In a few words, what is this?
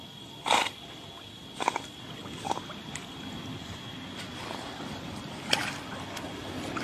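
water splash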